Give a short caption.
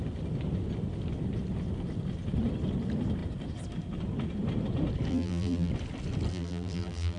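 Steady low rumble of a small boat on open water, with wind buffeting the microphone.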